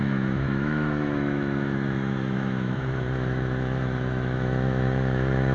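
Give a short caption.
Honda CBR125R's single-cylinder four-stroke engine through a replica Akrapovic exhaust, heard from on board while riding.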